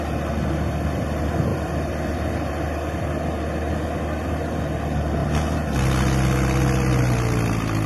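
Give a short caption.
Mahindra Arjun tractor's diesel engine working while stuck in paddy-field mud.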